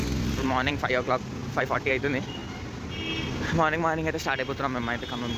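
Mostly speech, over a steady low rumble of city road traffic, with a short high tone a little past the middle.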